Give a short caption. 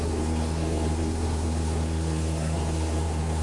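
Cessna 172's piston engine and propeller running at full takeoff power, a steady drone heard from inside the cabin through the takeoff roll and climb-out.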